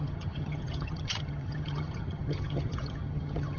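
Wind rumbling on the microphone and water lapping against an inflatable float tube, with scattered small ticks and one sharp click about a second in.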